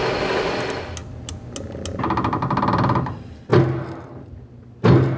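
Metal lathe work: a hiss of the tool cutting a turned steel shaft, then a fast metallic rattle lasting about a second, then two sharp metal clanks with ringing as a wrench works the lathe's four-jaw chuck.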